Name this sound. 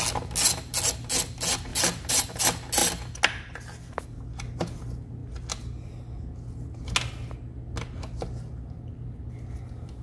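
ratchet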